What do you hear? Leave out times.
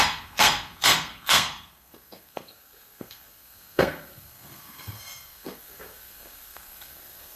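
Hand hammer striking a John Deere hydraulic cylinder, driving the gland back into the barrel to get at the snap ring. Two single blows.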